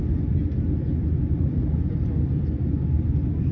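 Steady low rumble of a jet airliner's cabin noise, heard from a passenger seat on final approach a few hundred feet above the ground.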